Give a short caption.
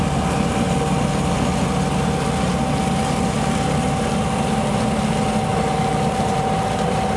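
Tractor engines running steadily under load as a Grimme GZ 1700 potato harvester works, pulled by a Case IH Puma CVX 130 with a Claas Ares tractor alongside.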